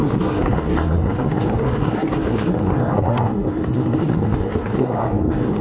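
Wind buffeting the microphone over the rattle and knocking of a mountain bike ridden down a rough dirt trail, with tyres rolling over the ground and frequent sharp clicks from the bike jolting over bumps.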